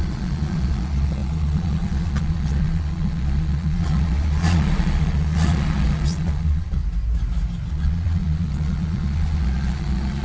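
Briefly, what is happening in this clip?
1970 Chevrolet C10's 350 cubic-inch V8 idling steadily.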